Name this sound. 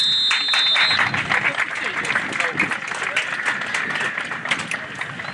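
whistle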